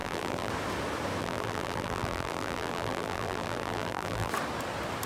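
Steady rushing of shallow river water flowing over stones, with a few faint clicks about four to five seconds in.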